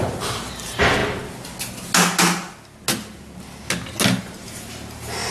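A yellow plastic sieve and a glass bowl knocking together while blended liquid is strained, about five sharp knocks with two close together in the middle and faint handling noise between.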